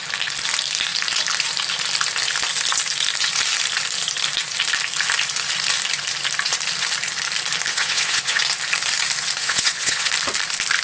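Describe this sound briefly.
Bacon strips frying in a Lodge cast-iron skillet: a steady sizzle thick with small crackles and spits.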